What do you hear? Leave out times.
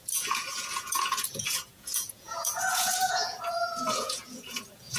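Fresh fenugreek leaves being picked from a plastic colander and dropped into a plastic food processor bowl: soft rustling with light clicks and taps.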